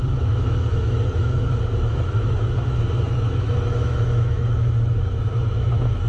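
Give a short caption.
Steady low engine drone and tyre and road noise heard inside a car cruising at an even highway speed.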